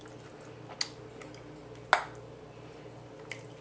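A few light clinks and taps of a knife and fork against a dinner plate, the loudest about two seconds in with a brief ring. A faint steady hum sits underneath.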